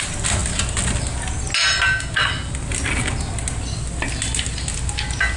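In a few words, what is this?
rooster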